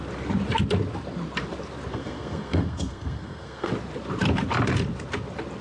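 Knocks and clunks in a fishing boat over a low rumbling noise: light clicks about half a second in, one sharp knock about two and a half seconds in, and a quick run of clunks near the end.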